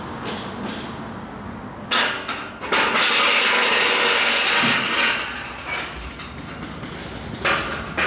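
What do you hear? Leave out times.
Galvanised steel palisade gate being pushed shut: metal knocks and rattles.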